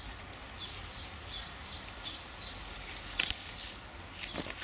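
A bird repeating a quick series of short, high chirps, each falling in pitch, close to three a second. About two thirds of the way through and again near the end come sharp snaps and rustles as red currant stems are plucked from the bush.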